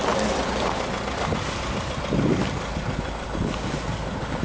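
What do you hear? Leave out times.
Nissan Figaro's 1.0-litre turbocharged four-cylinder engine idling steadily, mixed with wind buffeting the microphone.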